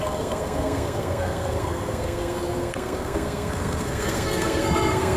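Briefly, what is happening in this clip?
Diesel locomotive hauling a passenger train as it approaches.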